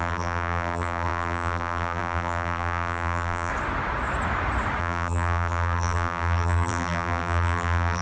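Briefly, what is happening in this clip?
Ambient city sound.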